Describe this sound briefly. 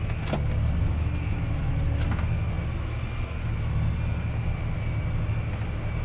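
John Deere 6R tractor engine running steadily under load while pulling a plough through heavy soil, with a couple of faint knocks.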